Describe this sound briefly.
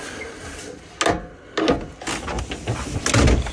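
Interior fittings of a Volkswagen Westfalia camper van being handled: a string of knocks and thunks from the overhead cabinet and the bench seat as they are moved, with rustling between.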